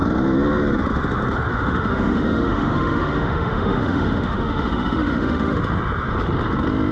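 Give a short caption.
KTM EXC 300 two-stroke dirt bike engine with a SmartCarb 2 carburettor, heard from on the bike while it is ridden: the revs rise and fall again and again as the throttle is opened and closed, over a steady rush of noise.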